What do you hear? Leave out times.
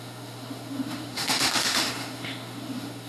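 A plastic Easter egg handled by a small child.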